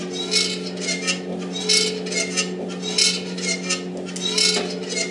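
Hand pallet jack being worked under a heavy steel press base: a string of ringing metallic clinks and rattles, about one every half second or so, as the handle is worked and the steel load shifts on the forks.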